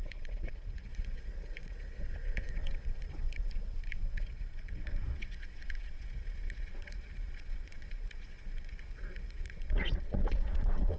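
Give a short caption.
Muffled underwater sound picked up by a GoPro Hero 3 Black inside its waterproof housing: a steady low rumble of moving water with faint scattered clicks.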